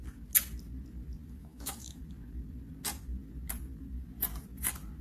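Fingers handling the recording camera: about eight light taps and clicks at uneven intervals over a low handling rumble.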